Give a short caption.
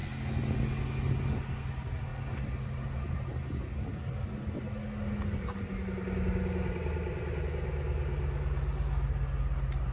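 Cold start of a 2002 Ford Thunderbird's 3.9-litre V8.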